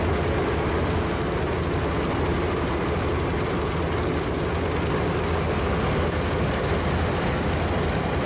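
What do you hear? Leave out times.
Heavy farm machinery running steadily: a loud, constant engine drone with a broad mechanical noise over it.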